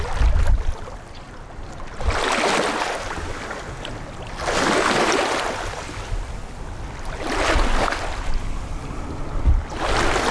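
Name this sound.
lake waves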